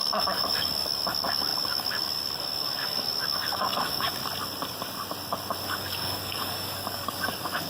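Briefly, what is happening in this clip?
Ducks quacking, faint, in short bouts off and on.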